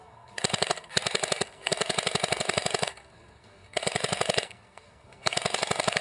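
H&K MP7A1 airsoft electric gun (AEG) firing on full auto in five short bursts, the longest a little over a second, each a rapid rattle of about fifteen shots a second.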